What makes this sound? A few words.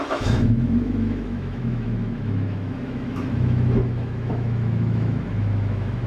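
car engine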